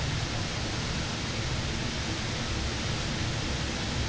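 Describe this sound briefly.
Steady rushing of a small waterfall pouring into a rock pool, an even noise with no change.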